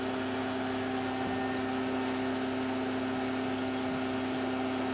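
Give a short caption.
Combination jointer-thicknesser wood planer running with a steady hum. Several times the noise grows harsher and louder as a board is fed across the spinning cutter head.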